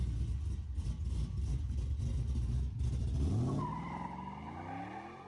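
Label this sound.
vehicle engine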